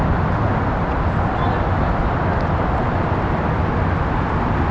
Mid-Town Belvedere, Baltimore, MD, USA - Penn Station Male/Female statue at night
In front of the Penn Station, at the Male/Female statue.
8pm on Sunday, not many people, not a busy timing, very peaceful.
Using a TASCAM DR-40.